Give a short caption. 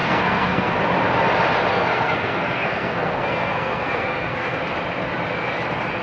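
Freight train passing close by.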